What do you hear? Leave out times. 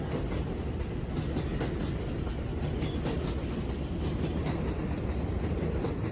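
R142 subway train pulling out and gathering speed, starting with a faint electric motor whine.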